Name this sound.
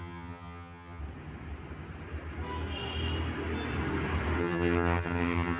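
rumble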